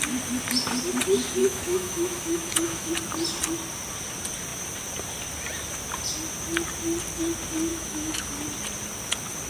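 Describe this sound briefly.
Hand-eating sounds: chewing and occasional sharp clicks of fingers and food on a metal tray. Under them runs a steady high insect drone, with several runs of quick, low repeated hooting notes from an animal and a few small bird chirps.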